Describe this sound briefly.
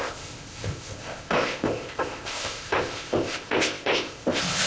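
Hand squeegee rubbed in short, quick strokes over a wet transfer-tape vinyl sticker on an ATV's plastic body panel, pressing out the water and bubbles.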